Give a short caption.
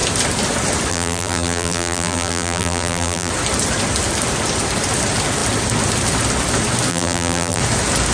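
Steady rain falling, a constant even hiss with many small drops ticking on nearby surfaces.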